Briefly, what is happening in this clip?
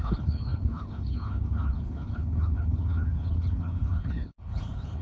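A chorus of many birds calling at once.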